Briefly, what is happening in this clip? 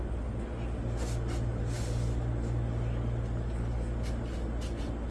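Cordless drill motor running steadily as a low, even hum, with scattered light clicks.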